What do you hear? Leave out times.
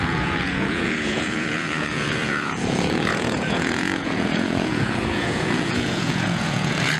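Motocross bike engines racing around a dirt track, revving up and falling off again and again as riders accelerate, shift and clear jumps.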